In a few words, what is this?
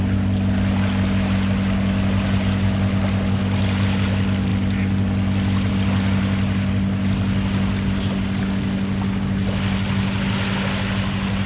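waves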